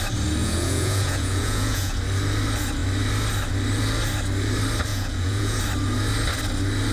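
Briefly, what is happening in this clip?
Turbocharged LS V8 engine of a Holden Commodore running loud and hard through a burnout, its revs wavering up and down, heard close over the open engine bay.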